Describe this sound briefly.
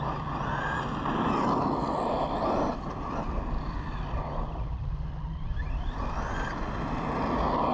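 Maverick Quantum2 Flux RC monster truck running on a road, its brushless electric motor whining up in pitch under throttle over the hiss of the tyres.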